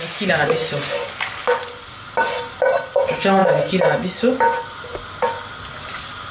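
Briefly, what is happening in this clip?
Tomato sauce sizzling in a hot pan while it is stirred with a wooden spoon.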